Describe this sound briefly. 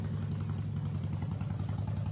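Motorcycle engines running and being revved in rising and falling sweeps.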